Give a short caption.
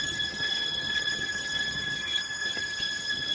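A steady high-pitched whine held at one pitch with overtones, unchanging throughout, with faint soft ticks and rustles beneath.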